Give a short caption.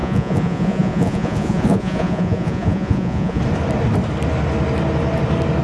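Scania L94UB bus engine and ZF automatic gearbox running under way, heard from inside the passenger saloon. The engine note changes several times, and there are frequent small rattles and clicks from the bodywork.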